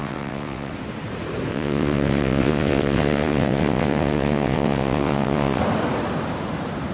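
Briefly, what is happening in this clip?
Ocean surf.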